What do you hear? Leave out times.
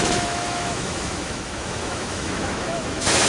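Battle ambience built from recordings of real World War II guns: scattered shots and short machine-gun bursts.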